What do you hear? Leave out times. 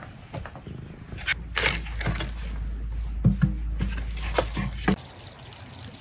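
Firewood being split with an axe.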